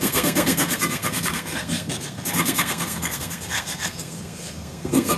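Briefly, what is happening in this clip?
Coloured pencil shading on paper in quick back-and-forth strokes: a soft, rapid scratching that comes in spells with short pauses between them.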